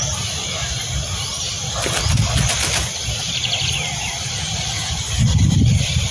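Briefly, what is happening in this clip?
Riverside evening ambience: birds chirping with quick rising and falling calls over a steady high insect drone.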